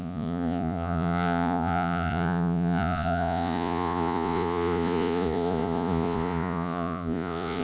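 Drift car engine revving hard with its pitch swinging up and down as the throttle is worked, then holding high and steady, over the sound of tyres skidding through the drift.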